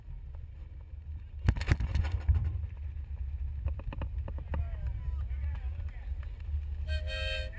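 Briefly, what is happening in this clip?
Garden pulling tractor driving at low speed, its engine and wind on the onboard microphone making a loud low rumble.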